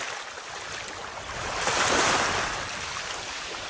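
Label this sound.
ocean waves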